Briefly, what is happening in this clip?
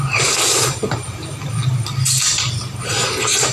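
Eating instant noodles.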